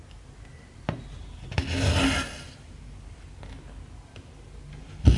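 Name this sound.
thread through fabric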